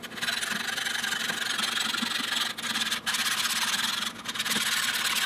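Flat metal file rasping back and forth against the faces of soft cast-pewter vise jaws, truing them parallel. Several long strokes with short breaks between them.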